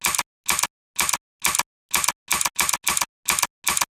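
Computer keyboard typing: about ten separate keystrokes, each a quick double click, at two to three a second with silence between.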